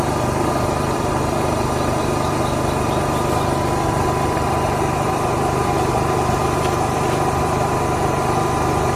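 A steady mechanical hum of a running motor, unchanging in level, with a constant whine on top.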